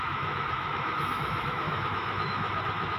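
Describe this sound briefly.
Diesel truck tractor unit's engine running steadily, with a constant high whine over the engine note.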